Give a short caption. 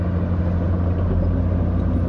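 Heavy diesel engines of a Shacman dump truck and a Shantui DH17 C2 bulldozer running steadily.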